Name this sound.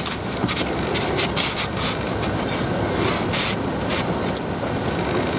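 gear handling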